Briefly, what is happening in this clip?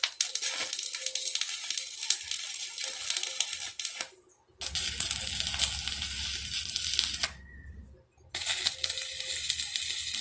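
Stick-welding arc crackling as steel angle bar is welded into a frame.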